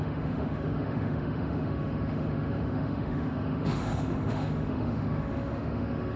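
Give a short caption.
Tractor engine running steadily as it tows a passenger trailer along a farm track, heard from the trailer.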